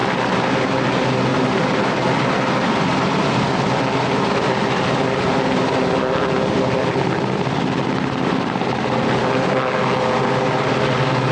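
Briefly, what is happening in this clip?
Royal Navy Sea King search-and-rescue helicopter hovering low, its rotor and turbine engines making a loud, steady din with a constant hum under it.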